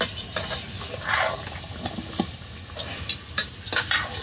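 Hot cooking oil in a wok sizzling faintly, with scattered irregular crackles and pops.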